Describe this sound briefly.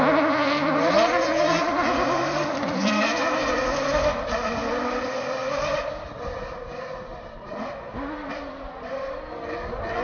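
Rally cars at full throttle on a special stage.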